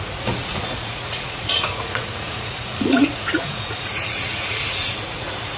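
Scattered clinks, taps and scrapes of utensils and bowls being handled while food is prepared, with a short hiss about three and a half seconds in.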